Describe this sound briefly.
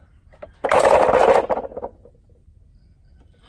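Metal-on-metal tapping on the crankcase of a small four-stroke water pump engine as it is worked apart.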